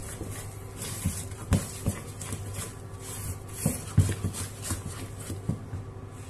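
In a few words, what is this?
mixing bowl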